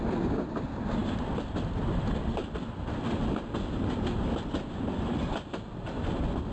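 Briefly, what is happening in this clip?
Parabat Express passenger train running at speed, heard from a carriage window: a steady rumble of wheels on rails with frequent small clicks.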